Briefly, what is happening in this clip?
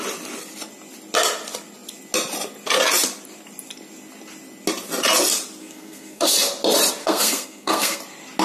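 A steel spoon scraping and knocking against a steel cooking pan and tray as thick, hot gram-flour Mysore pak mixture is scraped out into the tray.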